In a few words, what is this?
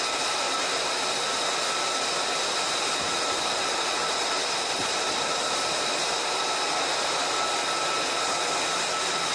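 jet engine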